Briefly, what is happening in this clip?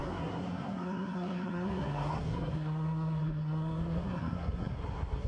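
Barchetta 595's engine accelerating hard from a standing start on a quarter-mile run, heard from the open cockpit.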